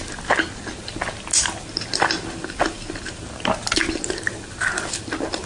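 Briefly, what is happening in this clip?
A person eating close to the microphone: chewing and biting mouthfuls of mutton curry, rice and puri.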